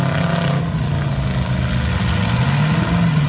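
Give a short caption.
Engines of full-size demolition derby cars running loud, revving up and falling back again and again, with the rough noise of several cars working at once.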